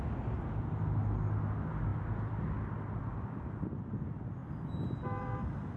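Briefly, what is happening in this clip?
Tatra trams running along street track among road traffic: a steady low rumble and hum of wheels, running gear and motors.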